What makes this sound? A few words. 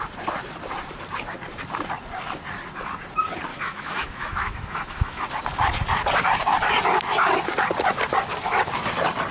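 dog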